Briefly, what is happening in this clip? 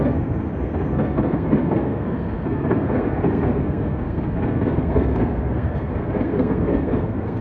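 Electric commuter train running on the tracks.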